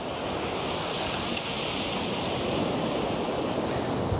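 Sea waves breaking and washing onto the shore: a steady rushing that swells over the first couple of seconds.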